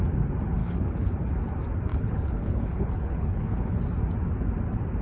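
Steady low background rumble with a few faint, short clicks over it.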